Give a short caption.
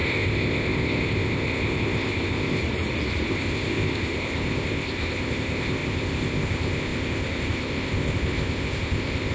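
Hitachi diesel-electric locomotive's engine running steadily as the train moves slowly along the platform.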